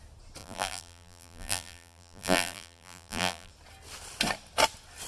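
Gritty crunching and scraping in dirt, a short stroke about once a second, the sharpest one near the end.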